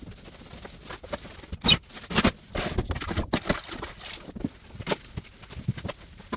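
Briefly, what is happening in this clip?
Irregular knocks, taps and scrapes of a mop being worked over a floor, mixed with footsteps.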